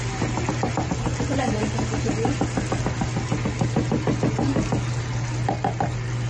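Silicone spatula knocking and scraping at a carton of all-purpose cream as the cream is squeezed out into a pan of sauce: a quick run of small knocks and wet glugs, then three sharper taps near the end. A steady low hum from the cooker runs underneath.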